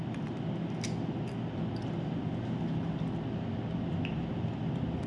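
A raw egg cracked and dropped into a plastic bowl: a few faint clicks and a soft squish, over a steady low background hum.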